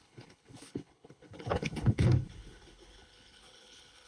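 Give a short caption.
A few heavy knocks and clatter.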